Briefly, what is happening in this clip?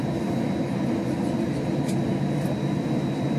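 Steady cabin noise inside an Airbus A321 taxiing on the ground: engines at idle and the air conditioning rushing, with a thin steady high whine over a low rumble.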